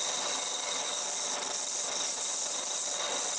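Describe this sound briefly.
Disc sander running with the sawn-off end of a steel MT2 taper arbor held against it, giving a harsh, steady grinding hiss through most of the clip.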